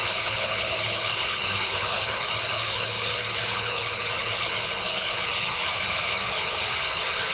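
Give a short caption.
Horizontal bandsaw mill running and sawing lengthwise through a log, a steady mechanical whir with a high hiss.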